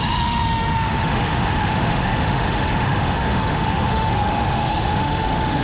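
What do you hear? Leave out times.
Camera drone's electric motors and propellers whining steadily over a constant rushing noise.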